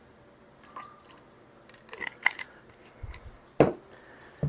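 Light clicks and taps as a small vanilla bottle is handled and capped, then a sharp knock about four seconds in and a duller thump just after as things are set down on the kitchen counter.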